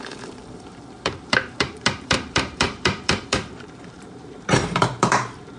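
Blender jar knocked against a plastic strainer, about ten quick light knocks at about four a second, shaking out the last of a blended chile sauce. A brief louder clatter follows about four and a half seconds in.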